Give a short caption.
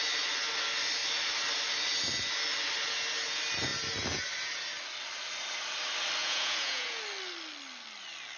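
Dekton DK-AG850 850 W angle grinder with a thin cut-off disc running at speed and cutting through thin metal box-section, a steady high motor whine over the grinding of the disc.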